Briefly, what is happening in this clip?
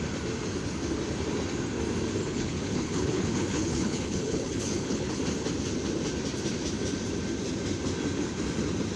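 A Canadian Pacific mixed freight train's tank cars and flatcars rolling past, their wheels making a steady rumble and rattle on the rails.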